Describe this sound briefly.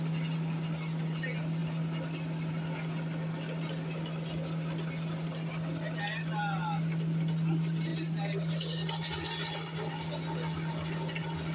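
Coconut husk shredder running at a steady speed, its three-phase induction motor and belt-driven rotor giving a constant low hum while husk fibre is fed into the hopper.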